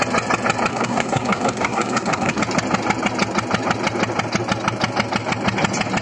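Single-cylinder diesel engine of a 1997 Eicher 242 tractor running under load, pulling an 11-tine zero-till seed drill through stubble. It has a steady, even beat of about nine exhaust pulses a second.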